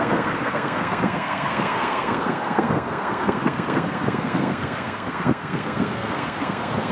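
Turboprop engines of an RAF Lockheed C-130J Hercules running on the ground, a steady engine noise heard through heavy wind buffeting on the microphone.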